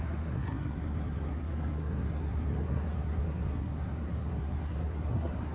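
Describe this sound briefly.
The Japan Coast Guard patrol vessel Kunigami's engines give a low, steady drone with a fast, even throb as the ship runs past.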